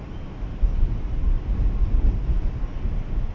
R. Direita, Angra do Heroísmo, Portugal - Vento na rua
O vento na rua